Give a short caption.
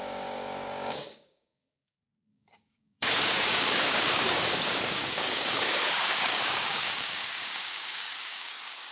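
Compressed air hissing out of the PROTECO K-1100 compressor's safety valve as its ring is pulled, bleeding the tank.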